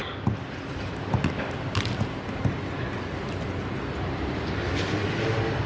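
A football thudding a few times on artificial turf as it is thrown back and bounces, over a steady outdoor background noise.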